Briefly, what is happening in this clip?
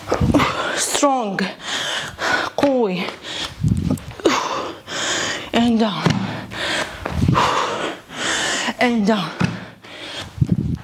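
A woman breathing hard through a set of single-arm dumbbell snatches.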